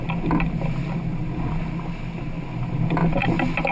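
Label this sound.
boat engine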